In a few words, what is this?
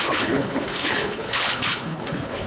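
whiteboard drawing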